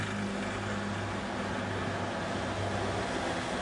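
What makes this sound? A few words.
street traffic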